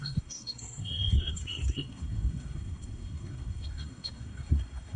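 Horse's hooves thudding softly on grass at a trot, with a few short bird chirps between one and two seconds in.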